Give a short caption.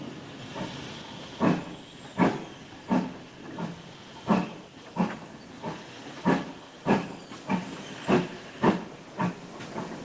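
Railway carriages rolling past.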